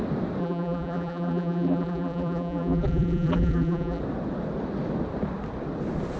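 Wind rumbling on the microphone, swelling briefly about halfway through.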